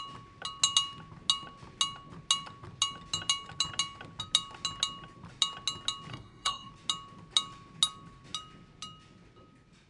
enscherange, rackesmillen, plansichter - enscherange, rackesmillen, mill stone
On the first floor of the historical mill. The sound of the signal bell at the mill stone.
Im ersten Stock der historischen Mühle. Der Klang der Signalglocke am Mühlstein.
Project - Klangraum Our - topographic field recordings, sound objects and social ambiences